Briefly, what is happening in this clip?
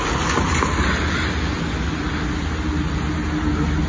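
Steady road traffic on a rain-wet avenue: tyres hissing on the wet road and engines rumbling.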